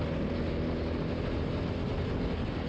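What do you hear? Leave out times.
Go-kart engine heard from on board at racing speed.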